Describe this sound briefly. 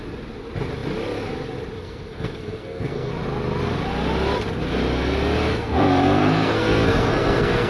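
Yamaha MT-07 parallel-twin motorcycle engine revving up and easing off through the gears on the move.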